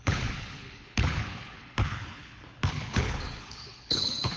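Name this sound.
basketball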